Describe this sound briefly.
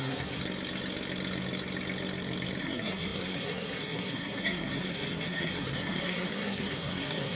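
A boat's engine idling steadily.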